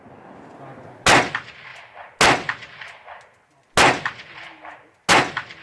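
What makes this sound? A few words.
rifle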